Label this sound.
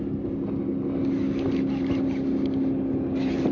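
machine hum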